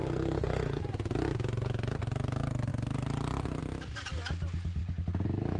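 Dirt bike engine revving hard and unevenly as the bike is ridden and pushed up loose rocks. About four seconds in, the sound changes to a dirt bike engine running at low revs with an even pulsing beat.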